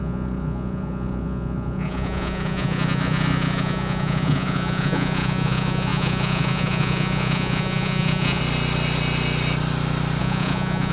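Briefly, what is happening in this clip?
An engine running steadily throughout.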